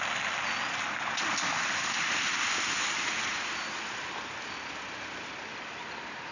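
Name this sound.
jet engine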